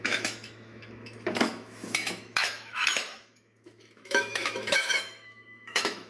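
Steel kitchen utensils and containers clattering and clinking as they are handled and set down. The clatters come in several clusters, with a brief metallic ring after some strokes and a short lull in the middle.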